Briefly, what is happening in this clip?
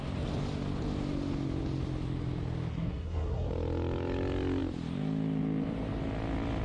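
KTM 690 SMC's single-cylinder engine under hard riding, revving up and dropping in pitch again and again as the rider shifts and rolls on and off the throttle through the bends.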